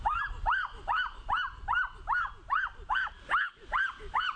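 A young animal calling over and over: short high chirping yelps, each rising and falling in pitch, about three a second without a break.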